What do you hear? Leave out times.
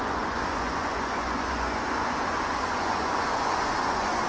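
Distant roar of a Boeing 777 jet airliner's engines passing at cruise altitude: a steady, even rush that slowly swells and fades.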